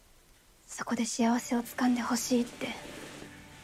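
A short spoken phrase, about two seconds long, starting about a second in.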